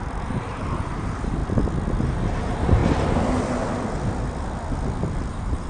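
Wind rushing over a bicycle-mounted camera's microphone, with low road rumble from the moving bike. Traffic noise swells to a peak about three seconds in and eases off, like a car going past.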